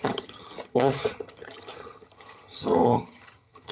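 Cardboard router packaging being opened and handled, with clicks and light rustling, under two short wordless vocal sounds from a man, the second a drawn-out hum about three seconds in.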